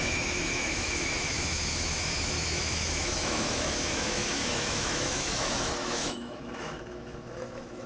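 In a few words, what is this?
drill press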